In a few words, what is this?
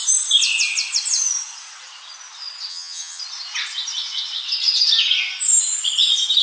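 bird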